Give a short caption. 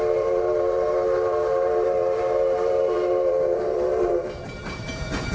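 Steam locomotive whistle on the Durango & Silverton narrow-gauge train sounding three long, chime-like blasts.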